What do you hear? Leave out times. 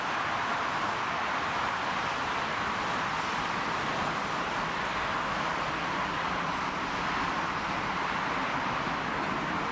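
Air China Boeing 777F freighter landing, its two GE90 turbofans making a steady jet roar through touchdown and the rollout down the runway.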